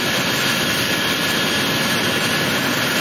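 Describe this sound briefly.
Medical helicopter's turbine engine running steadily on the ground: a constant rushing noise with a faint steady whine, unchanging throughout.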